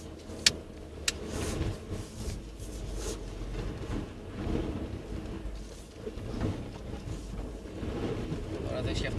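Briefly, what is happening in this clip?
VW Tiguan's engine running under load inside the cabin while the car ploughs through deep snow, with snow crunching and scraping against the front and underside.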